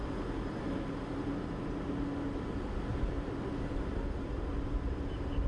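Steady motor-vehicle noise: an engine running with a steady hum, over street traffic rumble. A brief click comes near the end.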